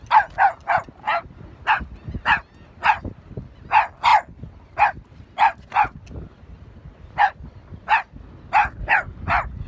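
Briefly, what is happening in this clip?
Boston Terrier barking over and over, short high barks coming singly or in quick runs of two to four.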